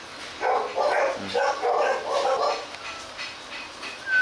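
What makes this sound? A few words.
dog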